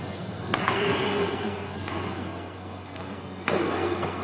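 Badminton rackets striking a shuttlecock in a rally, sharp smacks echoing in a large hall. The two loudest hits come about a second in and near the end, with a weaker one between.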